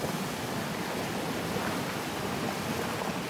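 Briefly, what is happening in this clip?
Deildartunguhver boiling hot spring: scalding water gushing and splashing out of the rock in a steady rushing noise. Its loudness drops and returns abruptly a few times.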